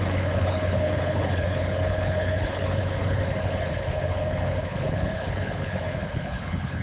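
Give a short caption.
Tractor engine running steadily under load while pulling a Pöttinger Aerosem VT seed drill through wheat stubble, with the drill's working noise mixed in.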